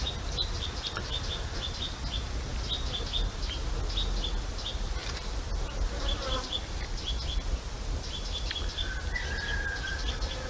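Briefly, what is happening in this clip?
Insect chirping outdoors.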